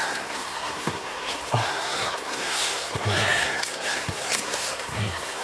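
Hands scooping and squelching through wet mud in a waterlogged hole, with water sloshing and several soft, low squelches as handfuls of mud are moved.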